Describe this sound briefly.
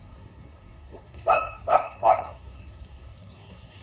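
A small dog barking.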